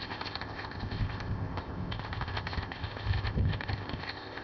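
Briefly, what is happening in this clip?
A white cane's tip clicking and scraping over brick pavers with each sweep, mixed with footsteps, and a few low rumbles of wind on the microphone.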